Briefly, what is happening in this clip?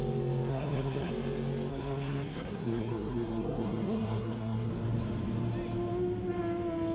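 Racing car engines running on the circuit, their pitch falling and rising as cars pass and change gear.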